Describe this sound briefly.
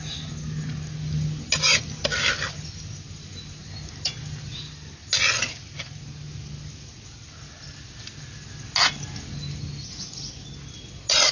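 A metal ladle clinking and scraping against a stainless steel pan and pot as stew is scooped from one into the other.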